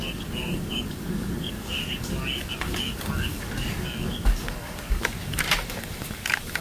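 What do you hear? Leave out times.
Low rumble of a thunderstorm dying away.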